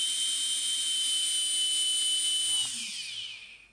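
Brushless motors of a quadcopter with no propellers whining steadily at full throttle on a 2S battery, then spinning down near the end with a falling whine until they stop.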